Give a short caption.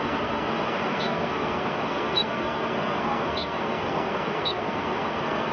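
Short high beeps from a Baby Lock Tempo computerised sewing machine's control panel as its buttons are pressed.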